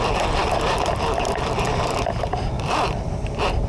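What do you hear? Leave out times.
Round baitcasting reel being cranked while reeling in a hooked fish: faint, irregular clicking and ticking from the reel's gears.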